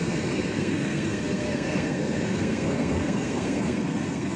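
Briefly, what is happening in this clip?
Freight train cars rolling past: a loud, steady rumble of steel wheels on the rails.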